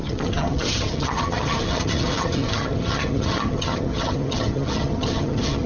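A hand rubbing briskly back and forth over the side of a plastic model freight car, in quick even strokes about four a second, wiping off paint loosened with window cleaner. There is a low knock just before the rubbing starts.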